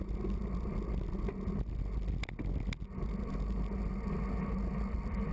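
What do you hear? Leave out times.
Wind and road rumble on a handlebar-mounted camera of a road bike riding at race speed in a pack: a loud, steady low rumble that stays constant throughout.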